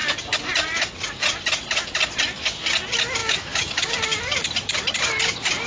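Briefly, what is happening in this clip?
Little egret chicks making rapid clicking begging calls in the nest.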